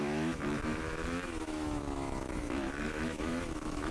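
Yamaha YZ250F dirt bike's single-cylinder four-stroke engine being revved on the move, its pitch climbing and dropping back several times as the throttle is worked.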